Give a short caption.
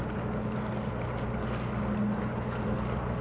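Engines of a 65 m car ferry running with a steady low drone while it manoeuvres alongside the quay to berth, growing a little louder as it comes in.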